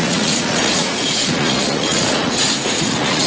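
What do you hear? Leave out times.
Angle grinder grinding on the steel frame of a hooklift truck body, a continuous harsh, uneven grinding noise.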